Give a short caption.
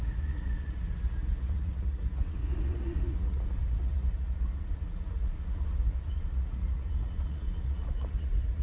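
A vehicle on the move along a rough road.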